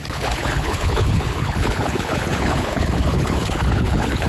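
Wind blowing across the microphone: a continuous low, gusting rush that cuts in just after the start.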